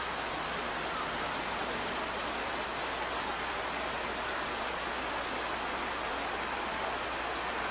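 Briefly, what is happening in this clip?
Steady rush of a shallow rocky stream, water running over rocks in small rapids.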